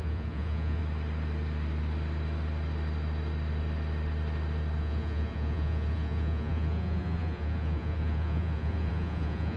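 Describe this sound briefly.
Fendt 820 Vario tractor's diesel engine running steadily under load while it pulls a Ropa Keiler II L potato harvester, with a faint high whine over the engine. The whole sound grows gradually louder as the rig nears.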